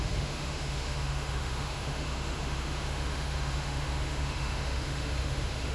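Safari bus running, heard from inside the cabin: a steady low engine rumble with hiss, cutting off abruptly near the end.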